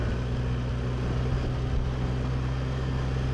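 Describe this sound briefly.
Quad (ATV) engine running steadily while riding a trail.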